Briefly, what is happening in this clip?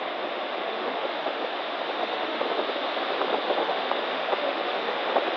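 Storm surf on the Black Sea breaking along the beach.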